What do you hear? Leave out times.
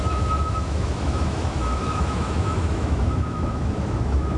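Kurobe Gorge Railway narrow-gauge train running.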